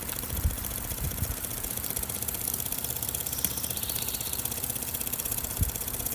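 Mini Renown 101 toy live-steam engine running steadily at speed, a fast even ticking chuff, while it drives a toy water-lift pump by a string belt.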